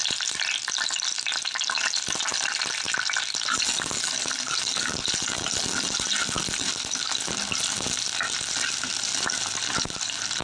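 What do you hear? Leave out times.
Shallots and fenugreek seeds sizzling in hot oil in a clay pot, with a steady hiss and many small crackles and pops, while a wooden spoon stirs them.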